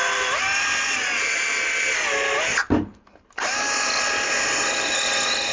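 Cordless drill with a 1/8 inch bit pre-drilling a pilot hole into a wooden 2x4, its motor whining steadily and stepping up in pitch about half a second in. It stops about two and a half seconds in and starts again a moment later.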